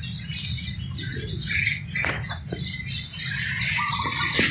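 Outdoor field ambience: a steady high-pitched insect trill with scattered bird chirps. A single sharp click a little over two seconds in, with a few softer clicks near the end.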